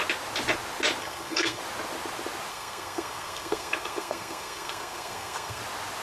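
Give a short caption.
Intermittent light clicks, taps and rattles of small handle hardware and tools being handled and fitted on a countertop, in a few short clusters with quiet in between.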